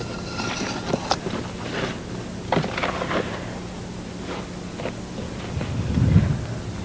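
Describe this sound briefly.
Hands working a dry mix of seeds, compost and crumbled red clay in a plastic tub.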